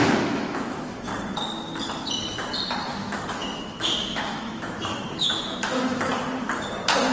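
Table tennis rally: the plastic ball clicking in quick alternation off the paddles and the table, many of the bounces with a short high ping. There is a louder, noisier burst near the end.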